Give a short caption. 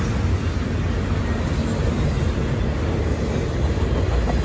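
Freight cars rolling past at close range: steady noise of steel wheels on rail with rapid clicking as the wheels pass over the track.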